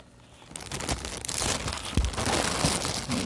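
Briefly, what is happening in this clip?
Clear plastic bag crinkling and rustling as a headset microphone is pulled out of it.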